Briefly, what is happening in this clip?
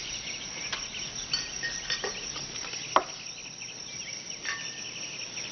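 Steady high-pitched insect chirring, like crickets, with a few short light clicks and knocks scattered through it.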